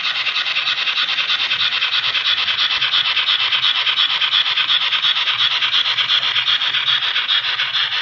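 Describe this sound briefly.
Märklin H0 model steam locomotive and its freight train running on metal three-rail track: a steady, fast rattle of wheels and the locomotive's centre pickup shoe on the rails.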